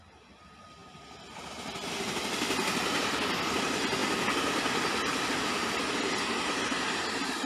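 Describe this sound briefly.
Two coupled TEMU2000 Puyuma tilting electric multiple units passing at speed.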